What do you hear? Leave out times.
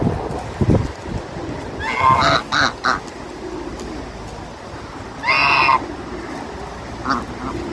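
African geese honking in short calls.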